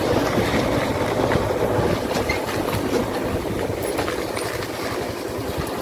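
Motorcycle riding along at low speed: engine running under the rumble of wind buffeting the microphone, easing off a little near the end.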